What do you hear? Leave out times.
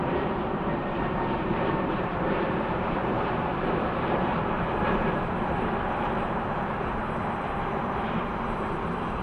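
Jet engines of an Airbus A321neo climbing away after takeoff: a steady roar with whining tones that slowly drop in pitch as it recedes.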